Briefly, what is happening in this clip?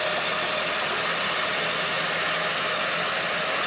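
Crawler tractor's engine running steadily at a constant speed.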